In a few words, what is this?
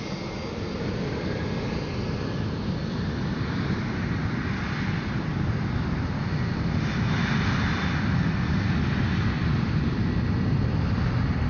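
jet engine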